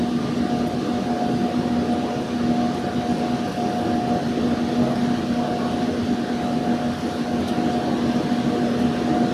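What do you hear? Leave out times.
Steady drone of the AIDAdiva cruise ship's machinery under way: an even rush with a constant hum of two steady tones.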